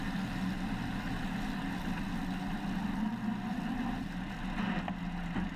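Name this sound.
car engine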